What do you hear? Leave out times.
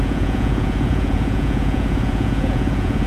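Steady drone of a light aircraft's engine and propeller heard inside the cockpit in flight, a constant hum with several fixed tones over rushing noise.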